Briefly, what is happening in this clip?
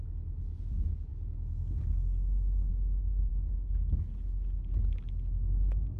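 Steady low rumble of a car driving, heard from inside the cabin, with a few short knocks.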